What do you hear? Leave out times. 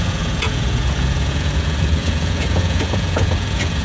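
Steady low rumble of a running engine, with a few short sharp clicks over it.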